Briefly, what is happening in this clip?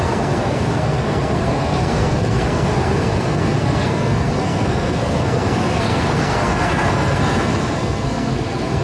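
Ocean surf breaking on a sandy beach.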